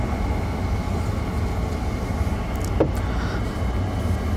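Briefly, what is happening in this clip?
Steady low shop rumble with a few sharp metal clicks and knocks as a pump oil can and the mill's cast-iron saddle are handled.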